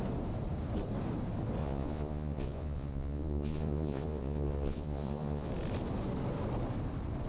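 Heavy wind buffeting the microphone of a fast-moving watercraft, mixed with the rush of water and short spray slaps as it crosses boat wakes.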